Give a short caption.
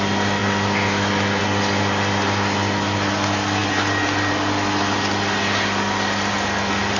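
Steady machine drone in a distillery hall.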